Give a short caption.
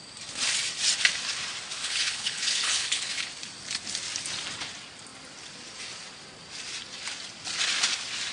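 Rustling and brushing noises in bursts.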